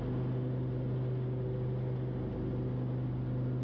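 Riding lawn mower's engine running steadily at a constant pitch while cutting grass.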